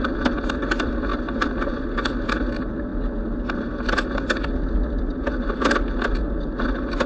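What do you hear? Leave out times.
A bicycle rolling along a paved trail, heard from a camera mounted on the bike: steady rumble and road noise with frequent sharp, irregular clicks and rattles from the bike and its mount.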